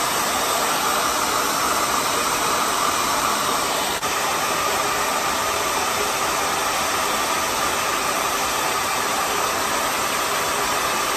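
Diva hand-held hair dryer running steadily on its warm setting, blowing into a legging leg stretched over a shower cap as a makeshift hood, then switched off at the very end.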